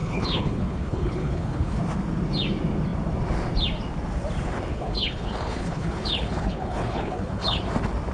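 A small bird repeating a short, high call that falls in pitch, six times, about one to two seconds apart, over a low outdoor background rumble.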